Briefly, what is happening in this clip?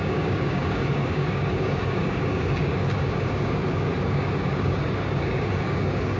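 ATR 72-600 turboprop airliner on approach, heard from inside the cockpit: a steady drone of its twin turboprop engines and propellers, mixed with rushing airflow noise.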